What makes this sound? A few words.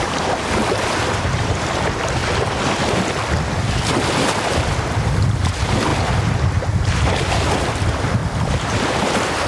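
lake waves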